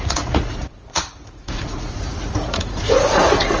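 Metal snap fastener on a leather strap being pressed shut with a sharp click about a second in, after a few lighter clicks, with soft handling of the leather around it.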